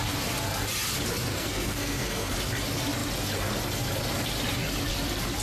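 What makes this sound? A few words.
running water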